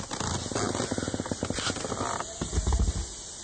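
Scratchy rustling and scraping of a smartphone being handled and moved close to its microphone, with a short low rumble about two and a half seconds in.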